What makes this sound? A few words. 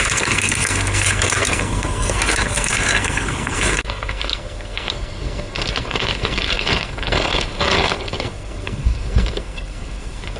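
plastic wrapper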